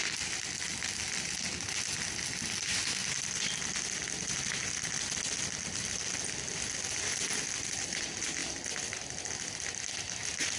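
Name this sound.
insects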